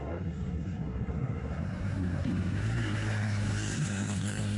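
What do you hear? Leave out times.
Dirt bike engines revving up and down over a steady low rumble, the pitch rising and falling several times.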